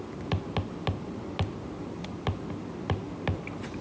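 Stylus tip tapping on a tablet's glass screen while handwriting a word: about a dozen sharp ticks at uneven intervals, two or three a second.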